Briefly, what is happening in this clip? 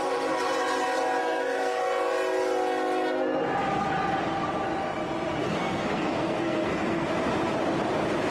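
Norfolk Southern GE ES44AC locomotive's air horn sounding a chord for a road crossing.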